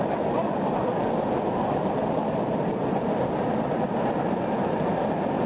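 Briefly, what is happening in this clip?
Class 41 steam locomotive 41 360 moving slowly into the workshop: a steady, even noise with no separate beats.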